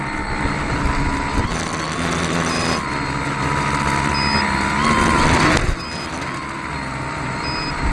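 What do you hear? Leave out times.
Tricopter's electric motors and unbalanced propellers whining steadily, picked up by the on-board camera together with rushing air, a few sharp knocks and short high beeps now and then.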